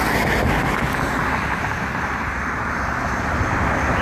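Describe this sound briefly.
Vehicles passing on the road: engine and tyre noise.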